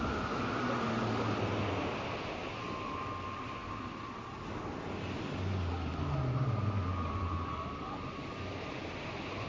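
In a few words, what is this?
whale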